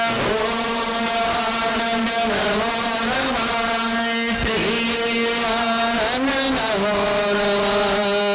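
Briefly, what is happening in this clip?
A man's voice chanting a mantra in long held notes, stepping between a few pitches with short glides between them.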